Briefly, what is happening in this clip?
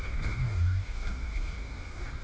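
A kayak being paddled on a moving river, heard through a small action-camera microphone. A steady low rumble of water and wind on the mic runs under paddle strokes, with a few light knocks.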